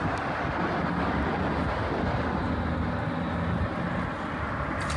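Steady low engine drone of distant heavy machinery or traffic, heard over an even hiss of wind and moving river water.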